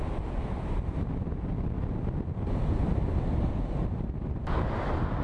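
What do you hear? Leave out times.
Loud wind rushing over an action camera's microphone on a speedflyer in fast flight, a heavy buffeting rumble that swells and eases several times and changes abruptly at a few points.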